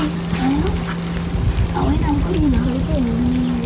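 A voice murmuring indistinctly, ending in a long held low hum, over a steady low hum and low rumble.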